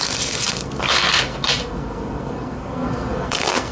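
Tarot deck being shuffled by hand: four short rustling bursts of cards sliding against each other, the last one near the end, with a quieter pause in the middle.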